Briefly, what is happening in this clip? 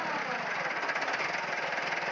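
Massey Ferguson 255 tractor's four-cylinder diesel engine idling steadily at low revs, a rough diesel clatter.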